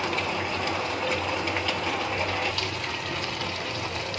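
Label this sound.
simmering curry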